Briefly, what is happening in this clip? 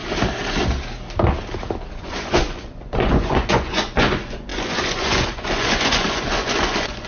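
Paper packaging crinkling and rustling as a parcel is unwrapped, with many sharp crackles.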